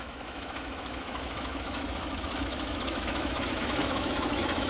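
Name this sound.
diesel locomotive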